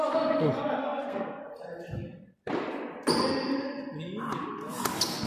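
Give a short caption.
A frontón pelota de lona ball being struck by hand and smacking against the court's front wall and concrete floor over and over in a running rally, echoing in a large hall.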